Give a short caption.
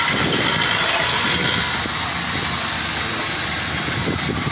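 Steady engine and road traffic noise along a busy street, running on without a break, as heard from a moving motorcycle.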